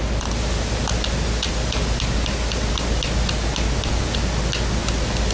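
A screwdriver fastening the retainer on a lawn mower's pull-cord recoil starter pulley, the retainer holding the starter pawls: a run of sharp, light clicks, about three or four a second, with one louder click near the end.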